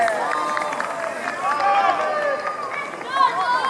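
Several voices shouting and calling out over one another as a goal goes in during a football match, with a louder shout about three and a half seconds in.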